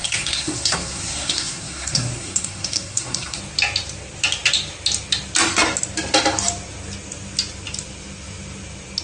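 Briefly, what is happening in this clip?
Hot cooking oil sizzling and crackling in a frying pan where sliced chili peppers are frying.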